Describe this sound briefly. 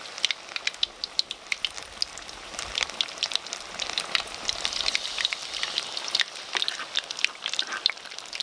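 Batter-coated pineapple pieces deep-frying in hot oil in a wok, a dense sizzle full of crackles and pops.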